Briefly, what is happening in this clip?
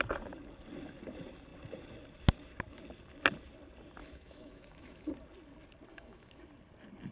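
Muffled underwater noise picked up by a camera in a waterproof housing as it goes down a dive line.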